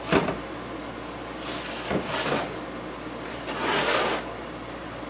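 Two sharp knocks as the wooden turntable cabinet is handled and set down, then two stretches of scraping as it is slid across the work surface.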